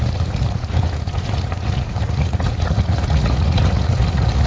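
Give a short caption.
Thick strawberry jam simmering in a steel pot, bubbling and popping softly while a wooden spatula stirs and scrapes through it, over a low steady rumble.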